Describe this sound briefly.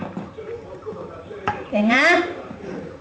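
A person's voice.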